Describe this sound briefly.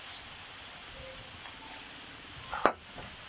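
Steady outdoor background hiss with a faint low hum.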